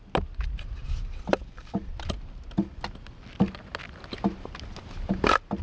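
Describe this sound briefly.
Hatchet chopping a wooden ladle blank held upright on a stump chopping block.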